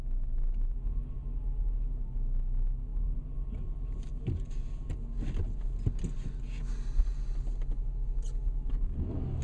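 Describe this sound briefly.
A Ford Cougar's 2.5-litre V6 idles steadily, heard from inside the cabin as a low rumble with a few small clicks.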